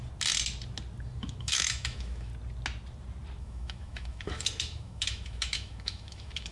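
Hand ratchet with a 5 mm hex bit clicking as it is worked back and forth, tightening the Allen set screw in a brass welding-cable connector onto 1-gauge cable. There are two longer rasps, then a run of quick clicks about two-thirds of the way through.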